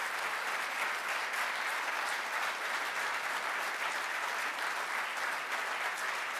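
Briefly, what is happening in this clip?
A large audience applauding steadily, many hands clapping at once.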